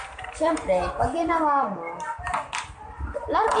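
A girl's voice talking and chattering, with a couple of light clicks a little past the middle.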